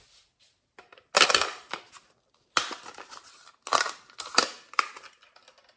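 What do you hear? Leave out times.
Small glass nail polish bottles and their caps handled by hand: a few clicks.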